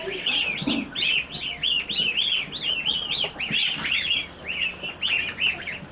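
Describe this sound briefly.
Chickens clucking.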